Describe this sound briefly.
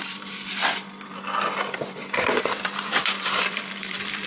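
A clear plastic bag crinkling and rustling as it is handled, with irregular taps and clicks from packaging and foam inserts in a cardboard box.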